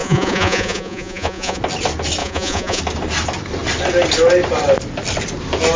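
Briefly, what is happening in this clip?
Hand trigger spray bottle of Inox anti-corrosion lubricant being pumped in a series of short hissing squirts onto engine parts.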